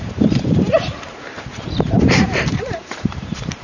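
Soft thuds of a kangaroo's feet hopping on sandy ground, uneven and scattered. A person's voice is heard briefly a little past the middle.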